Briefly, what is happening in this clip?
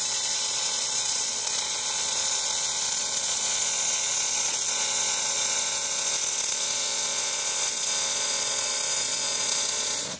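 AC TIG welding arc on aluminium: a steady buzz with a strong hiss that holds unbroken.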